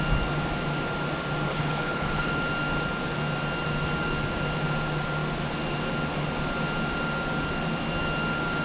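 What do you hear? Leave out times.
Water-damage drying equipment running steadily: a constant whir with a steady high whine and a low hum.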